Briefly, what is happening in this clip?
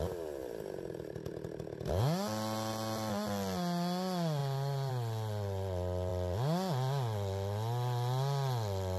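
Muffler-modded Husqvarna 254XP two-stroke chainsaw cutting through ash logs, its engine pitch dipping and recovering again and again as the chain bites.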